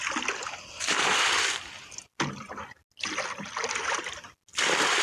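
A plastic bucket being dipped into a shallow muddy pool and the water sloshed out as the pool is bailed down. There are two loud splashing pours, about a second in and again near the end, with quieter sloshing between.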